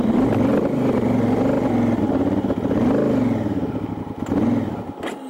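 Motorcycle engine running under way, its revs rising and falling, then dropping away about five seconds in.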